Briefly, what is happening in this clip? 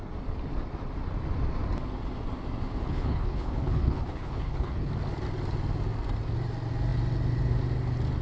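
Yamaha Ténéré 700's parallel-twin engine running under way on a dirt desert track, its pitch rising and falling, with wind on the microphone.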